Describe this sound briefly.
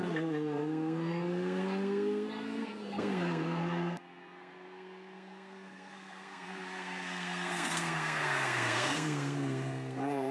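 Opel Kadett GSi rally car's four-cylinder engine revving hard, its pitch climbing and dropping again and again as the car is driven across a grassy field.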